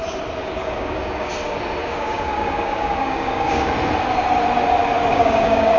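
Osaka Municipal Subway 21 series electric train pulling into an underground station platform, getting steadily louder as it nears. A whine slowly falls in pitch as the train brakes.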